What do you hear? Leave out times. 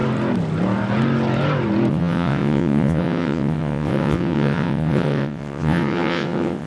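K-boat v-drive drag boat's racing engine running at speed.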